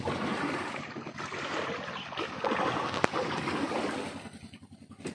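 Steady rushing of wind and sea water around a small fishing boat on open water, with one faint click about halfway through and a brief lull near the end.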